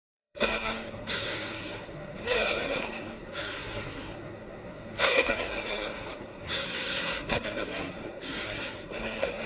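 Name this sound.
breathing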